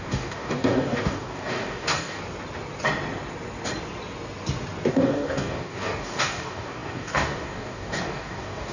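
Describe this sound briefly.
Keck SK 11 packaging machine running on test.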